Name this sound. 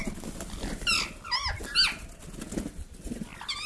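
parakeet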